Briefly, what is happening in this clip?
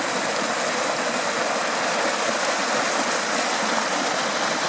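Hot-spring water rushing steadily along a channel beside the travertine terraces: a constant hiss of flowing water.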